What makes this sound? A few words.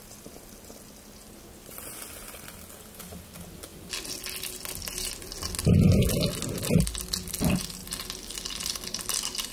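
frying pan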